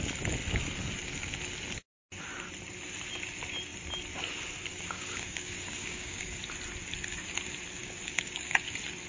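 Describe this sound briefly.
Fish fillets frying in oil in a cast-iron skillet over a wood fire: a steady sizzle with many small crackles and pops, the oil at a boil.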